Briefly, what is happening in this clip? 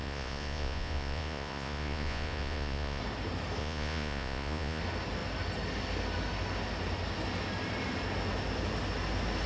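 Four EMD SD40-2 diesel locomotives with 16-cylinder two-stroke engines approaching and drawing alongside at the head of a loaded coal train. Their steady heavy rumble grows louder as they near.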